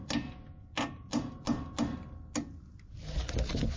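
A hammer tapping a socket set on the intake valve stem seal of a Honda mower engine: about seven sharp metal taps in quick spurts over the first two and a half seconds, driving the seal back into its seat after it had crept out. Some rustling follows near the end.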